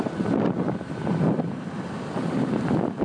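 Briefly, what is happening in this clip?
Wind buffeting the microphone of a road vehicle at speed, over the vehicle's running and road noise, rising and falling in gusts.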